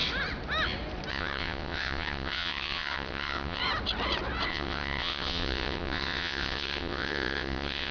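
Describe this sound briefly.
A flock of black-headed gulls calling over and over, their short harsh calls overlapping without a break.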